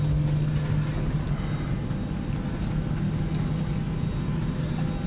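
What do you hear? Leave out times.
Steady air-handling noise in an airliner boarding bridge with a faint steady whistle.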